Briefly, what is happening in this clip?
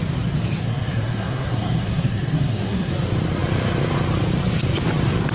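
Steady low outdoor background rumble.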